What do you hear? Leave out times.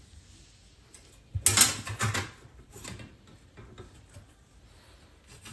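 Scattered brief handling noises, short rubs and knocks.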